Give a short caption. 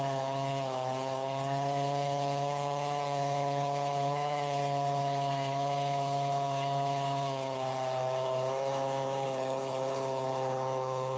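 Two-stroke chainsaw in an Alaskan chainsaw mill ripping lengthwise through a log on its first cut.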